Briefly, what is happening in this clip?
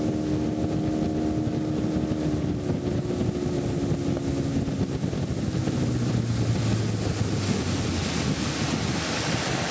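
Small motorboat's engine running steadily, with water rushing past the hull and some wind on the microphone.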